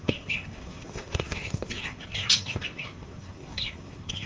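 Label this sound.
budgie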